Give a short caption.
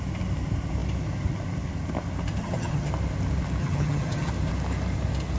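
4WD engine running at low speed as the vehicle climbs a dirt track toward the microphone, a steady low rumble that grows louder as it draws near.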